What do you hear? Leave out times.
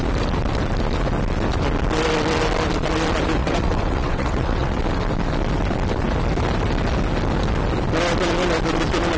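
A motorcycle riding at road speed: loud, steady wind noise on the microphone over the running engine.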